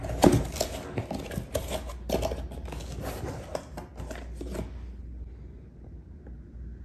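Plastic shrink wrap crinkling and rustling in irregular bursts as hands grip and work at it on a cardboard box. It stops about five seconds in.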